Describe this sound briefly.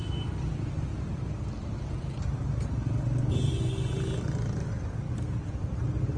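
Busy street traffic.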